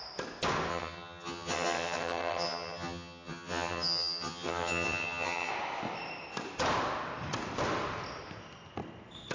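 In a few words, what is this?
squash ball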